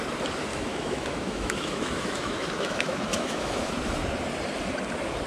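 Steady rush of flowing river water, with a few faint clicks scattered through it.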